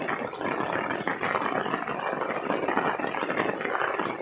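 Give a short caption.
Steady rain falling, an even hiss and patter of many drops on the lane and surroundings, unchanging throughout.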